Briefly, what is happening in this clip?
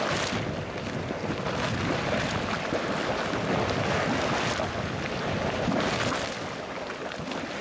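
Dog Bone Geyser in a low eruption: hot water splashing and surging in its vent, swelling and easing in uneven pulses.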